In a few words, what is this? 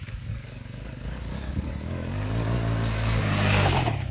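dirt bike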